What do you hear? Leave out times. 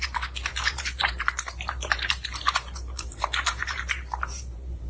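Fingers squeezing and rubbing a soft, translucent, gourd-shaped bulb close to the microphone, making a dense crackle. It comes in several bursts with short pauses.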